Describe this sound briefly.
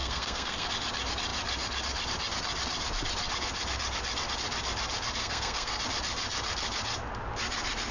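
Spoon and containers scraping as chili paste and minced garlic are scraped into a stainless steel mixing bowl.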